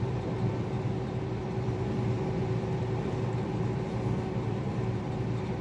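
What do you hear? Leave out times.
Steady drone of engine and tyre noise heard from inside a vehicle's cabin while cruising on a concrete highway, with a faint steady hum running under it.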